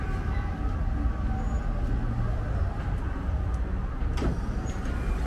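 Low steady rumble of a vintage yellow Milan tram beside the pavement, mixed with city street traffic, with a single clunk about three quarters of the way through.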